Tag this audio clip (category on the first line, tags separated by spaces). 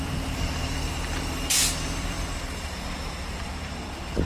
Sound effects > Vehicles
brake Bus driving